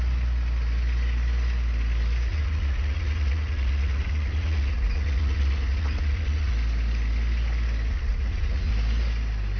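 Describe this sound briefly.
Engine of a GMC 6x6 army truck running under load as the firewood-laden truck crawls through deep snow on chained tyres.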